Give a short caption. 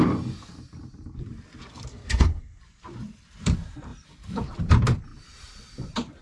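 Irregular knocks, bumps and thumps of gear being handled against a boat's deck and fittings.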